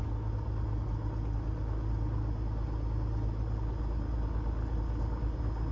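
Van's RV-10 light aircraft's piston engine and propeller running at a steady drone, heard from inside the cabin.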